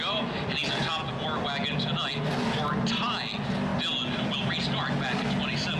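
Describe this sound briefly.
The V8 engines of a pack of NASCAR Camping World Series race trucks running steadily at caution pace on a dirt oval.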